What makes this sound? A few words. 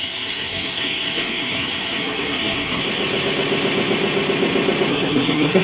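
engine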